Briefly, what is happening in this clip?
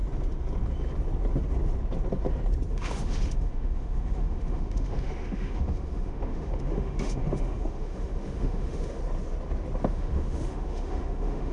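Jeep driving slowly over a gravel dirt track and into a soft sandy wash: a steady low rumble of engine and tyres, with a couple of sharp knocks from stones.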